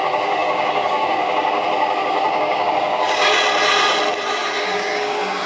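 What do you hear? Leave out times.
Bandsaw with a quarter-inch blade cutting through a thin wooden guitar plate over the steady hum of its motor.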